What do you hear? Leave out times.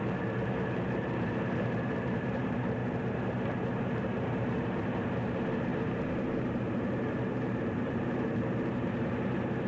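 Race truck's engine idling steadily, heard loud from the on-board camera inside the cab.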